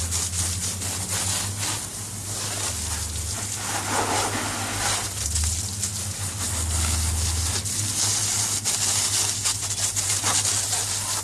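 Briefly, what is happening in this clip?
Water from a garden hose spraying and splashing onto a quad bike's tyres and bodywork: a steady hiss that swells and fades as the stream is moved over the machine.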